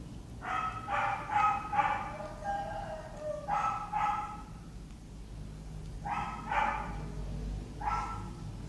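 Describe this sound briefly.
A dog barking: short barks in small clusters, a run of about four.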